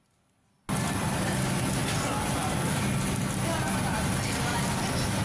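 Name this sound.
store ambience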